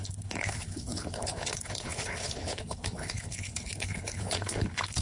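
Close-miked mouth sounds of eating an Orion Choco Pie, a soft marshmallow-filled chocolate cake: chewing and biting with many short wet clicks, and a bite into the cake near the end.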